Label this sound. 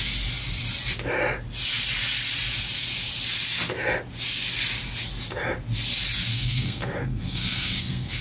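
air hose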